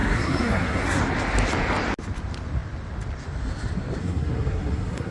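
Road traffic: the noise of a car going by fades over the first two seconds, then drops abruptly to a quieter, steady hum of street traffic.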